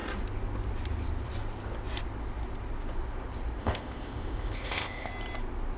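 Handling noise of a Sony ZV-1 compact camera over a constant low hum. There is a sharp click about three and a half seconds in, then a short whirring hiss with a steady high tone about a second later, as the flip screen is swung open and the camera switches on.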